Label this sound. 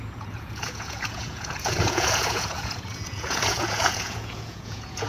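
water splash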